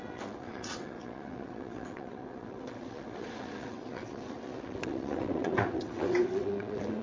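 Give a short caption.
Keikyu 2000 series electric train heard from inside the front car as it pulls out and accelerates.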